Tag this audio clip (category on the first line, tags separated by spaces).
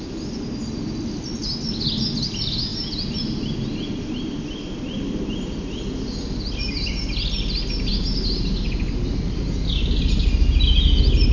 Soundscapes > Nature
Dendrophone field-recording modified-soundscape soundscape alice-holt-forest raspberry-pi artistic-intervention weather-data phenological-recording natural-soundscape sound-installation data-to-sound nature